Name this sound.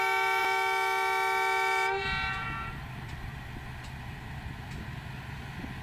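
train horn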